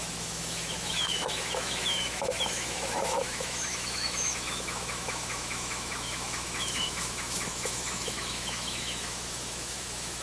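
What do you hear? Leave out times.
Wild birds chirping faintly in open country, short high calls scattered throughout.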